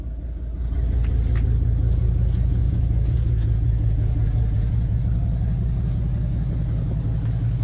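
Ford F-350's 6.8-litre Triton V10 running steadily, a deep even rumble that gets louder about half a second in.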